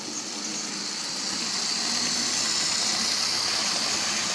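Lima OO-gauge model of a BR Class 117 three-car diesel multiple unit running along the track: a steady whirr of its electric motor and wheels on the rails, a little louder from about halfway through.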